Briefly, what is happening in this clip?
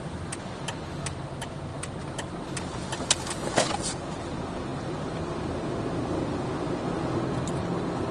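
Car interior road and engine noise as the car pulls away from a stop and picks up speed, the noise rising slowly. Scattered sharp clicks and rattles sound throughout.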